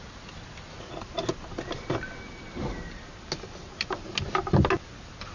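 Light clicks and knocks of a small electric fan heater and its power cord being handled and set down, with a cluster of louder clicks and a dull knock about four and a half seconds in. The heater's fan is not running.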